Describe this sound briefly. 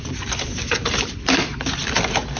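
Paper money and a cash-envelope binder being handled: soft rustling and small taps.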